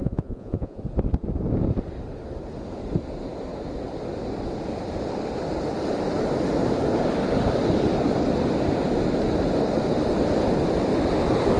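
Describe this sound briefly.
Surf washing and foaming over a shallow rocky reef, with wind buffeting the microphone in low rumbling gusts.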